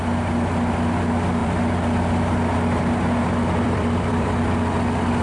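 Diesel locomotive of a MARC commuter train rolling past close by, its engine running with a steady low drone.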